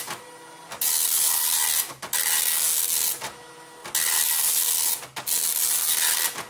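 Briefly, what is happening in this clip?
Panasonic KX-P1180 9-pin dot matrix printer running its self-test demo, printing line after line.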